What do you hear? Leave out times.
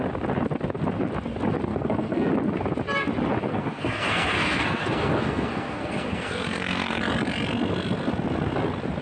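Wind buffeting the microphone while riding along a road, mixed with the engines of passing motor traffic.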